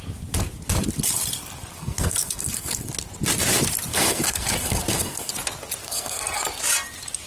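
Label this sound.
ice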